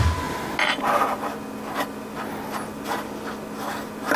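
A utensil stirring a wet meatloaf binder of breadcrumbs, eggs and milk in a bowl: soft scraping with a few clinks against the bowl, the sharpest near the end.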